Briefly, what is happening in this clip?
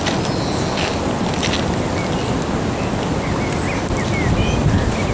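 Outdoor ambience: scattered small bird chirps and short whistled notes over a steady background hiss.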